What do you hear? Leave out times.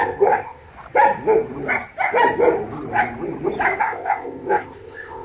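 Muscovy ducks calling.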